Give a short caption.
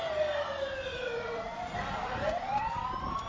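Fire truck siren wailing in slow rising and falling sweeps, about two cycles, over a rumble of background noise.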